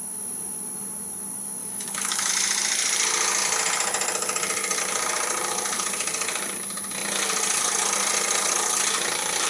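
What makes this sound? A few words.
wood lathe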